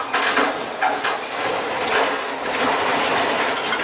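Steel crane tipping over under the boat it is lifting: a few sharp metallic clanks and knocks in the first second or so, then a continuous noisy clatter as the crane and boat come down.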